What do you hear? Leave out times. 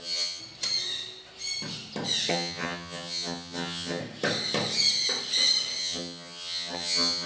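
Hammer striking metal. Lighter, ringing blows come first.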